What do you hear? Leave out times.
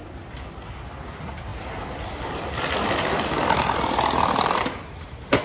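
Skateboard wheels rolling over brick pavers, growing louder as the rider approaches, falling away as the board leaves the ground for an ollie down a ten-stair set.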